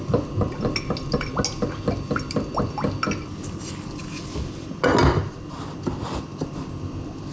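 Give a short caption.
Kitchenware being handled on a counter and hob: several sharp knocks and clinks of wood, glass and metal, one of them ringing, with a run of small taps in between.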